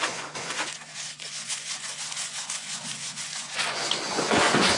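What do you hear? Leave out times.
Paintbrush scrubbing across a stretched canvas in quick, repeated strokes.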